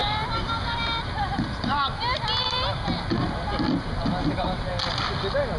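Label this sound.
softball bat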